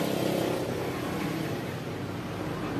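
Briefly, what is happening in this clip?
Road traffic on a nearby highway.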